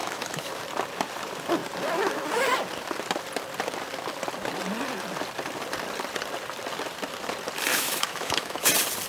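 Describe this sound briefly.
Steady rain pattering as a dense scatter of small drops.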